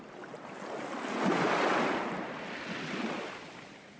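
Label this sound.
sea waves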